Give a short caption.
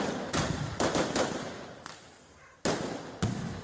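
Fireworks going off.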